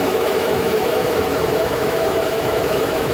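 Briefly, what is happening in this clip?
Automatic band saw cutting machine for cotton rolls running: a steady mechanical drone with several steady whining tones.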